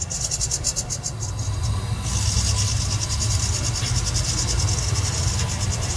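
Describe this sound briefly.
House wren nestlings begging inside the nest box as a parent comes in with food: a high-pitched, rapid, buzzy chatter.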